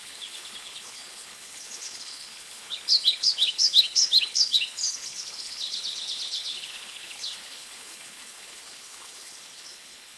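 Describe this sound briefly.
Birdsong.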